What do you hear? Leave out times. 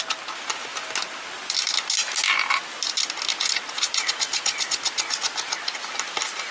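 Rapid metallic clicking and rattling in bursts.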